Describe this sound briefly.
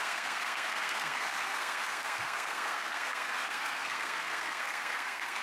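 A large audience applauding.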